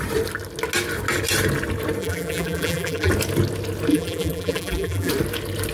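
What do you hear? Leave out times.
Lamb pieces frying with onion in oil in a steel pot, sizzling steadily, while a spatula stirs them, with scattered light knocks and scrapes against the pot. The meat is browning in its first frying stage.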